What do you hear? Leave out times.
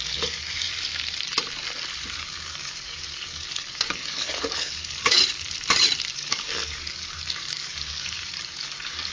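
Sliced sausage, chorizo, tomato, onion and chile sizzling steadily in an enamel frying pan, with scattered clicks and scrapes of a metal spoon stirring against the pan.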